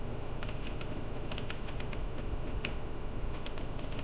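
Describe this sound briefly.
Typing on a computer keyboard.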